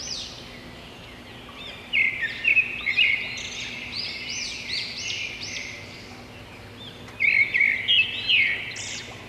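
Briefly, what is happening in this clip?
Birds singing.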